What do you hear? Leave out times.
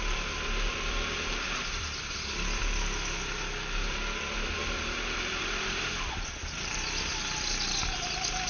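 Go-kart at speed.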